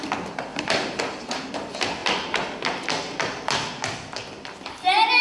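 A quick, uneven run of taps and knocks on a wooden stage floor, about three a second, from children's feet stepping and stamping in a dance game. Children start singing again near the end.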